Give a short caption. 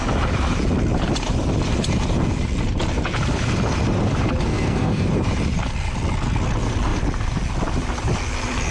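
Mountain bike riding fast down a dirt trail: wind rushing over the camera microphone, with tyres on dirt and the bike rattling over the bumps.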